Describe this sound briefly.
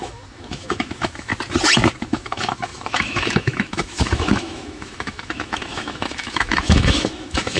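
Baby chinchillas scampering and hopping on a fabric playpen floor: soft, irregular patter of small feet with a few louder thumps.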